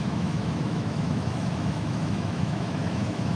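Steady low rumble of supermarket background noise with no distinct events.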